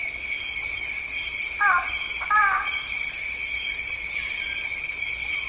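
Outdoor insect chorus: a steady high drone with short, higher chirps repeating about once a second. About one and a half seconds in, an animal gives two short calls in quick succession.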